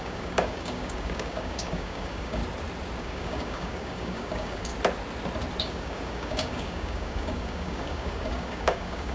Soundscapes > Nature
Guatapé gotera
This was recorded with my IPhone on a rainy night in a small town near Medellin, Colombia.